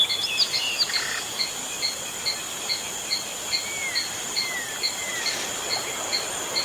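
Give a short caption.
Birds chirping outdoors.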